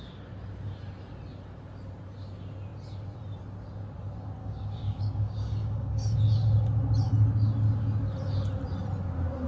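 A vehicle's low engine hum, growing louder through the second half as it comes closer, with short high bird chirps repeating in the background.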